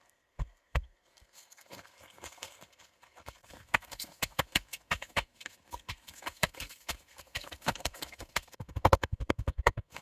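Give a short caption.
Hand tools working packed earth and stones.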